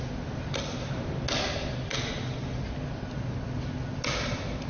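Chess pieces knocking onto a chessboard: six short, sharp wooden knocks at uneven intervals, over a steady low room hum.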